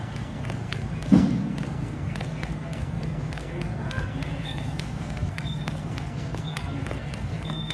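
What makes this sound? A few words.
jump rope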